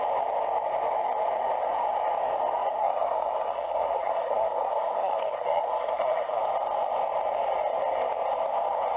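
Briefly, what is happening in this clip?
Cessna 208 Grand Caravan's PT6A turboprop running steadily as the aircraft taxis, heard as an even, muffled rushing drone through a low-quality camcorder microphone.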